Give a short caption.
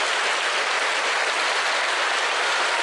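A large audience applauding: dense, steady clapping that runs on without a break.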